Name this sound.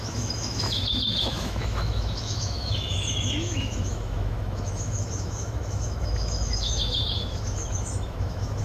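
bird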